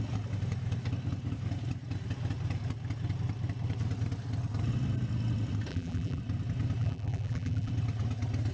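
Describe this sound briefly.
Harley-Davidson Sportster 72's air-cooled 1200 cc V-twin running steadily while being ridden.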